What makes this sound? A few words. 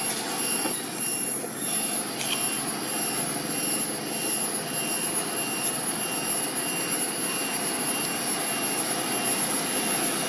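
ambient noise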